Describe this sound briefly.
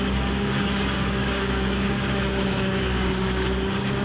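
Ford 5000's four-cylinder diesel engine running steadily under heavy load, driving a one-row forage harvester that is chopping corn for silage.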